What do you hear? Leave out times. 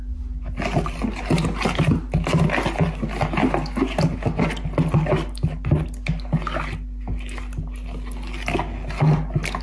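Hands-on kitchen food preparation: irregular rustling, scraping and light clinks of handling food and utensils.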